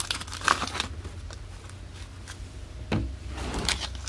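Foil trading-card pack crinkling as the cards are slid out, with scattered light clicks, then a soft tap about three seconds in as the stack of cards is set down on the table.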